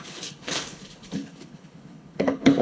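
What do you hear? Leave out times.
Yellow padded paper mailer being torn open and pulled apart by hand.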